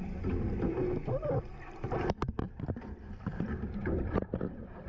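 Muffled underwater rumble of moving water, with a few sharp clicks about two seconds in and again just past four seconds.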